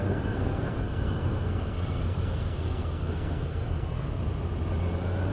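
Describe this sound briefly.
Kawasaki Z1000SX inline-four engine running as the motorcycle rides a winding descent, steady and loud, with a whine that rises and falls in pitch with engine speed.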